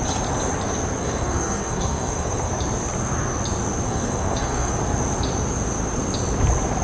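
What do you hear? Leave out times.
Steady high-pitched chorus of insects trilling on two pitches, with a few soft low thumps now and then.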